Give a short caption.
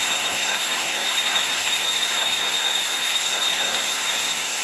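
Revlon One-Step hot-air brush dryer running on its cold-shot setting: a steady hiss of blown air over a high motor whine.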